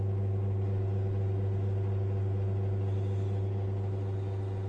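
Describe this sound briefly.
Espresso machine pump humming steadily while an espresso shot is extracted.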